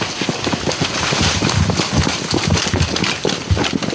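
Hurried footsteps through forest undergrowth: irregular thuds on the ground, several a second, mixed with the rustle and crackle of grass and leaves.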